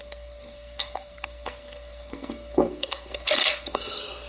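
A man gulping down a glass of fizzy soda, with soft wet clicks of swallowing. About three and a half seconds in comes a loud, breathy exhale after the drink.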